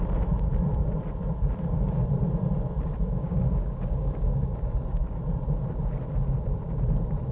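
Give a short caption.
Steady low rumble of wind buffeting the bike-mounted camera's microphone as a road bike descends at speed.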